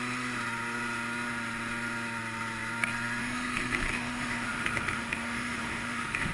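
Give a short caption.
Yamaha Blaster's two-stroke single-cylinder engine held at high revs.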